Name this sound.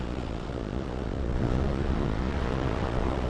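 ocean waves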